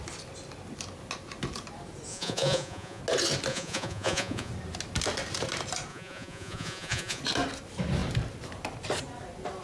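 Hands handling small objects on a worktable: a scattered series of short clicks, taps and rustles, the loudest about two and a half seconds in.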